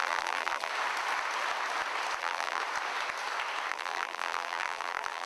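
Audience applauding steadily, a dense clatter of many hands clapping that eases off slightly near the end.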